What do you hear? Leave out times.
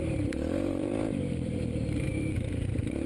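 Yamaha TT-R125LE dirt bike's single-cylinder four-stroke engine running along a rough trail, its pitch rising and falling with the throttle and gear changes, with a few sharp knocks from the bumpy ground.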